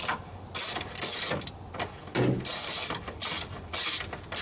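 Ratchet clicking in short bursts, about once or twice a second, as the last of three upper strut-mount bolts on a Honda Civic front strut is backed off. A dull knock comes about halfway through.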